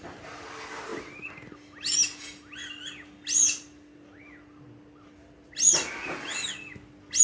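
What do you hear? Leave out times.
Rubber balloon squeaking as small hands rub and squeeze it: about ten short, high squeaks, each rising and falling in pitch.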